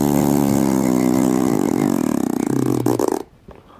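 A person blowing a long, loud raspberry, lips buzzing, which cuts off abruptly about three and a half seconds in.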